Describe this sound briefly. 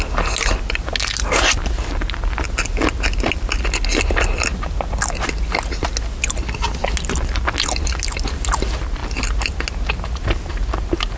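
Close-miked chewing of a crumbly rice cake with a cream filling: a dense run of irregular wet mouth clicks and soft crunches.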